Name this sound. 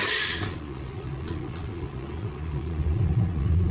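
nail gun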